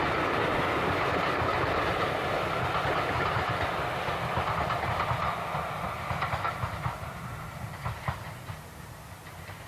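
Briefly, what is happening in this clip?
Southern Railway Schools Class three-cylinder 4-4-0 steam locomotive 30925 passing with its coaches, with a rhythmic clatter of wheels over the rail joints.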